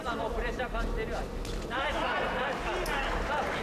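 A couple of sharp smacks of kickboxing strikes landing, over faint voices shouting in the arena.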